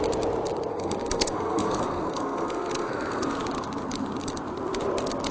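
Wood fire crackling with irregular sharp pops over steady blizzard wind that swells a couple of seconds in and then eases.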